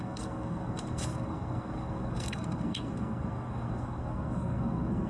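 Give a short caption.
A steady low mechanical hum runs throughout. Over it come scattered sharp ticks and clicks, in small clusters, as a scrub-jay pecks and picks through seed and peanuts on a wooden platform feeder.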